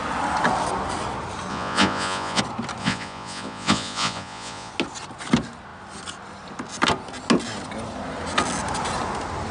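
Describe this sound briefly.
Plastic clicks, knocks and scraping as a Honda Civic taillight assembly is worked loose by hand and pulled out of the car body. Sharp knocks are scattered through it, with two longer stretches of rubbing.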